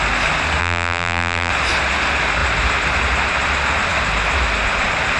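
Noisy rain: a steady, loud hiss with a low rumble underneath.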